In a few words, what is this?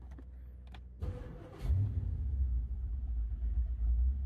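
boat engine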